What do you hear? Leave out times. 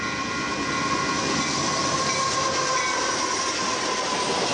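Union Pacific freight train of empty intermodal flatcars rolling past, a loud steady noise of wheels on rail and rattling empty cars.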